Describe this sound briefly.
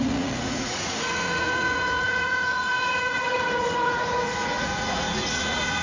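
Car horns of a wedding convoy honking in celebration: several horns hold long overlapping blasts at different pitches.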